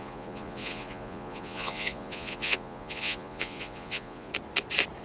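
A run of short, irregular scrapes and rustles from someone moving about close by, with clothing and feet on the ground, coming more often in the second half.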